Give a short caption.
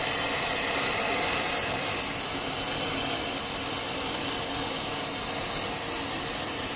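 Plasma torch of a CNC plasma pipe-cutting machine cutting through a metal pipe.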